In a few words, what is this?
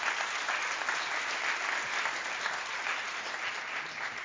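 applause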